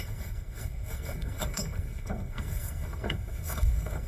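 A few light metallic clicks as two crescent wrenches work against a brass end-to-end air brake hose coupling, giving the fitting a last tightening twist.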